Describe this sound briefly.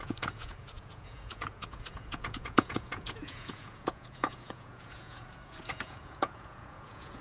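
A wooden spatula stirring fried cabbage in a stainless steel pot, knocking and scraping against the metal sides in irregular sharp knocks, several louder than the rest.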